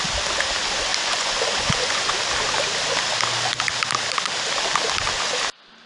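Steady rain on the river and on the camera, a dense hiss with sharp ticks of single drops striking close by, over the rush of shallow stream water. About five and a half seconds in it cuts off suddenly to a much quieter, faint hiss.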